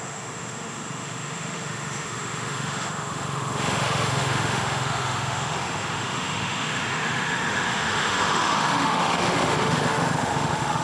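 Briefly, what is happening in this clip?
Road traffic passing: vehicle engines swell up and fade away.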